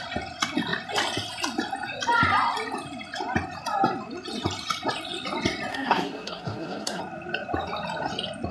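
Pool water splashing from a swimmer's kicking legs, a quick irregular run of small splashes.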